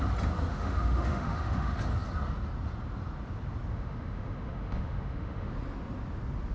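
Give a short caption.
Electric tram running on street tracks.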